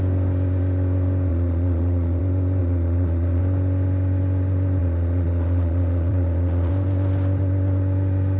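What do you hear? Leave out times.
Suzuki Hayabusa's inline-four engine cruising at steady revs, easing off slowly.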